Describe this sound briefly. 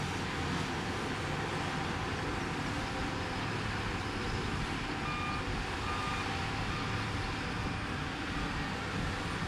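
Diesel engines of several Shantui crawler bulldozers running steadily under load while pushing mud.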